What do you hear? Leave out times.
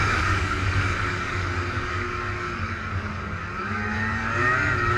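Snowmobile engine running while the sled travels along a snow trail, its pitch wavering with the throttle.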